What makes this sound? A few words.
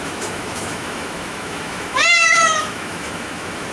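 cat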